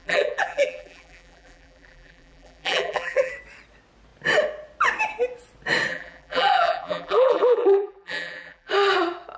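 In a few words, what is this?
laughter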